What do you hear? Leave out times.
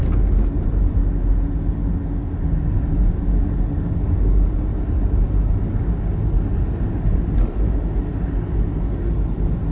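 Vehicle driving on a snowy, icy road, heard from inside the cabin: a steady low rumble of engine and tyre noise.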